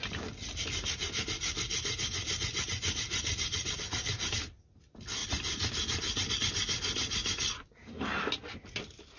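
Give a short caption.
Hand wire brush scrubbed rapidly back and forth over the painted steel casing and mechanism of a vintage Salter milk scale, a harsh scraping rasp. It comes in several long runs broken by short pauses.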